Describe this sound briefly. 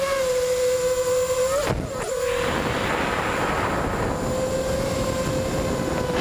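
Brushless motors of a QAV210 FPV quadcopter (Emax 2205 2300KV spinning DAL 5x4.5 three-blade props) whining steadily in flight.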